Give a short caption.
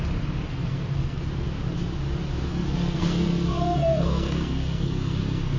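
Steady low rumble of road traffic running on the city street.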